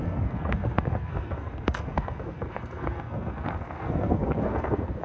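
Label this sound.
wind, jet aircraft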